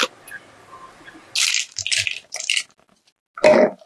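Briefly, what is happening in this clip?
A wire whisk scrapes around a glass mixing bowl.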